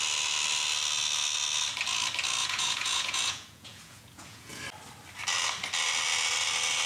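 Cordless drill running at full speed in two long runs, the first about three and a half seconds, then a pause of about two seconds before it starts again.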